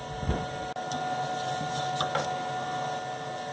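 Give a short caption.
Steady machine hum, with occasional light wooden knocks and clicks as the freshly cut padauk part is handled and lifted free of the board.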